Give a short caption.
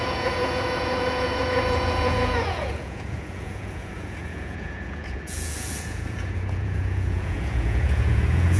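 Tobu 8000-series electric train braking to a stop at a station platform.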